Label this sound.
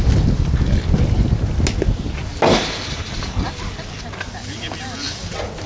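wind noise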